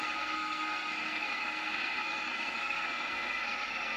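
Hornby OO-gauge model locomotive running on its track: a steady whir of the small electric motor mixed with wheel-on-rail noise.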